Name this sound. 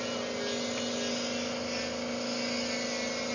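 machine motor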